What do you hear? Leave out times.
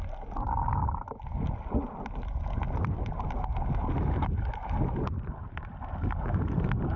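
Muffled underwater rumble and gurgling of water moving around a camera in a waterproof housing.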